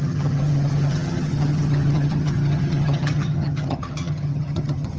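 Ford Bronco II engine running at a steady low speed as the truck drives past close by, its note dropping in level about three and a half seconds in as it pulls away. A few light clicks are heard along the way.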